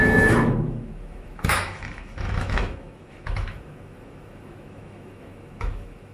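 CNC router machinery running with a steady high whine that stops about half a second in, its lower running noise dying away within about a second. After it come a few scattered short knocks and clicks over quiet room tone.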